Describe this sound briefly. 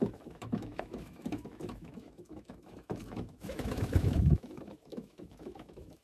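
Domestic pigeons cooing in several loud bouts, with quick pecking and pattering at loose corn kernels and at a hand holding corn between the bouts.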